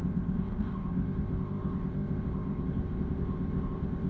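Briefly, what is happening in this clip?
Heavy diesel engine running steadily with a constant low hum.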